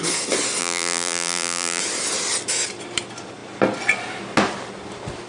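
Non-stick cooking spray hissing steadily from an aerosol can into a casserole dish for about two seconds, then a few light knocks.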